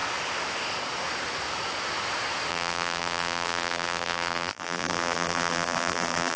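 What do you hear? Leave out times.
Fast-flowing floodwater rushing through a street, a steady noise of running water.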